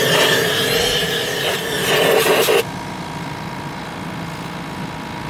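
Compressed air from an air-compressor blow gun hissing into a fired ceramic casting shell, blowing out leftover ash. The blast cuts off suddenly about two and a half seconds in, leaving a quieter steady background.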